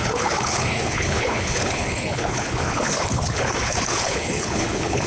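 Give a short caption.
Water sloshing and lapping, with scattered small clicks and splashes.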